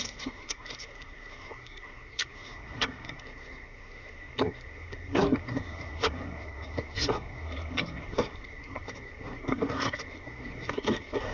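Scattered clicks and knocks of a Marlin .22 rifle's metal parts being handled and fitted back together on a wooden workbench, the loudest knock about five and a half seconds in. A faint steady hiss comes in near the end.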